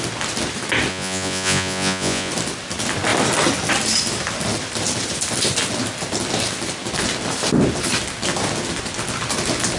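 Small trowel scraping and tapping against stone as lime mortar is pressed into the joints of a stone wall: soft, irregular scrapes, with two sharper knocks, one about half a second in and one about three-quarters of the way through.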